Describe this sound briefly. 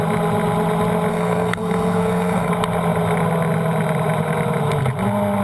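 Honda CBR929RR sportbike's inline-four engine running hard on track, mixed with wind noise over the onboard camera.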